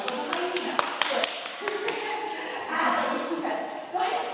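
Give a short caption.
Indistinct voices talking.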